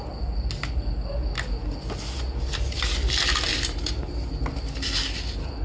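Handling a CD jewel case and its paper booklet: a few light plastic clicks, then the booklet rustles and slides as it is closed and tucked back into the front of the case, with a second rustle near the end.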